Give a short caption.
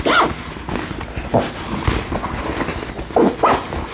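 A padded nylon rifle bag being handled and moved.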